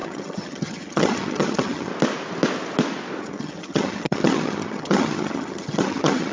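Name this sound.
fireworks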